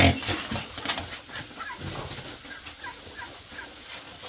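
Young pigs grunting and snuffling as they feed at a trough, with a cluster of loud grunts in the first second. Short high chirps repeat faintly through the rest.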